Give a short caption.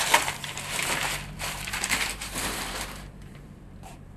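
Paper-and-plastic wrappers of sterile gauze and dressing packets crinkling and rustling as they are handled and pulled open.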